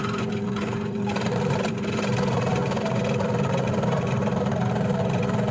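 Electric jigsaw mounted under a saw table running steadily, its reciprocating blade cutting through a thin wood blank, with a constant motor hum. The cutting noise grows louder about one and a half seconds in.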